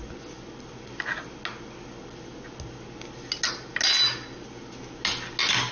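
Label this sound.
spoon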